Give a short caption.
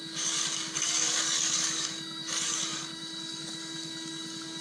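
The small electric water pump of an RC fire truck whines steadily at one pitch while it sprays water.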